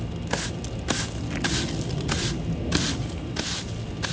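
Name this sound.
rake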